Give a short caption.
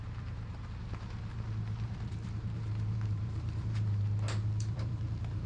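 Ford Ranger pickup's engine running as the truck backs up toward the garage, growing louder as it comes closer.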